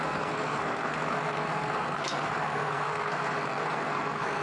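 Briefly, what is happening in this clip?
Diesel farm tractor engine running steadily while it works a mounted reversible plough.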